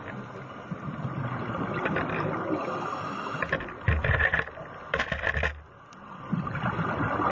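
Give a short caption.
Scuba diver breathing through a regulator underwater.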